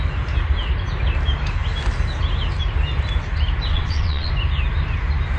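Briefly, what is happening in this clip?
Small birds chirping, many short high calls scattered throughout, over a steady low rumble.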